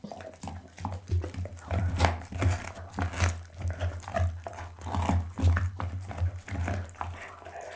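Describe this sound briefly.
Pit bull chewing and crunching a raw lamb backbone close to the microphone: fast, irregular wet bites and bone cracks, with a low rumble coming and going underneath.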